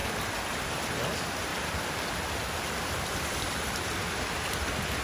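Steady splashing hiss of hot-spring water trickling and falling over the rocks at the pool's edge.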